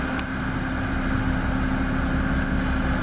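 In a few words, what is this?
motor grader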